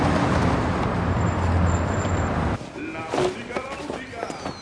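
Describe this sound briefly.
Street traffic.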